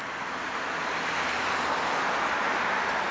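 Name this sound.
car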